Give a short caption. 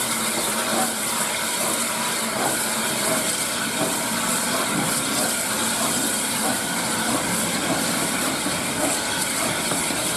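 Steam tank locomotive pulling its train slowly away, with a steady hiss of steam.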